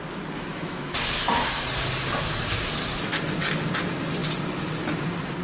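Pieces of fish sizzling as they fry in a pan, coming in after a low steady hum about a second in, with a sharp clatter just after they start. A few short grinding clicks from a pepper mill over the pan follow a couple of seconds later.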